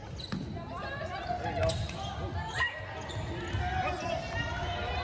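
Basketball dribbled on a hardwood gym floor as players run the court, under the chatter and calls of spectators and players.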